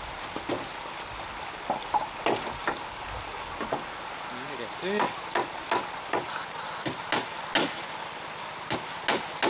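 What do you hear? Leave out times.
Hammer nailing down wooden roof boards.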